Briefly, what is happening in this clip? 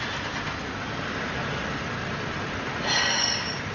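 Steady low rumble of car and traffic noise heard from inside a car's cabin.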